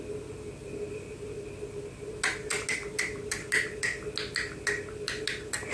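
A quick, irregular run of about twenty small sharp clicks, roughly six a second, starting a little over two seconds in, over a faint steady hum.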